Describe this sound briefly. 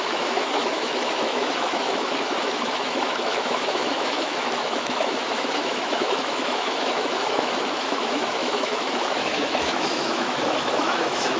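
Shallow stream running over rocks: a steady rush of water, with a few faint ticks.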